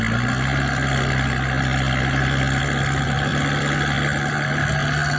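A vehicle engine idling steadily, with a low, even drone that does not change in speed.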